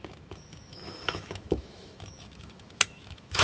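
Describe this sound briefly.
Cordless drill boring through the van's sheet-metal roof in stop-start bursts, the bit grinding into the metal under light pressure while a pilot hole is enlarged.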